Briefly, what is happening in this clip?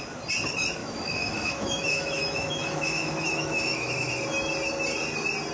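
JR West 105 series electric train running into the station.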